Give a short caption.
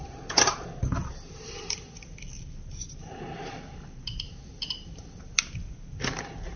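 Handling noise: a plastic zip bag crinkling, with irregular small clicks and taps of objects being moved.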